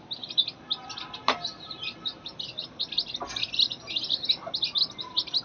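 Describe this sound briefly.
Newly hatched chicks peeping in quick, high chirps that run almost without a break.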